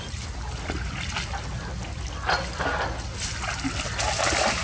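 Shallow muddy water splashing and trickling as hands grope in it, in irregular bursts, the loudest splashes near the end.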